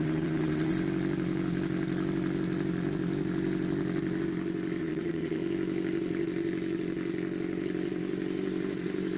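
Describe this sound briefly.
Motorcycle engine idling steadily through an SC Project S1 slip-on exhaust.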